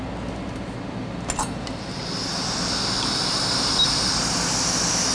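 Hot-air rework station blowing: a steady airy hiss fades in about one and a half seconds in and holds. A faint click comes before it, and a short faint high beep about three and a half seconds in.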